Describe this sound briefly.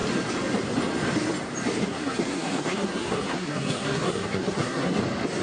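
Freight train's tank cars and covered hopper cars rolling past close by: a steady rumble of steel wheels on the rails, with wheels clicking over rail joints.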